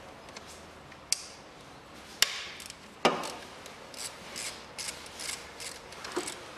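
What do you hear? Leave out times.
Hand ratchet wrench on a socket and extension undoing the bolts of a valve mounting plate on the intake.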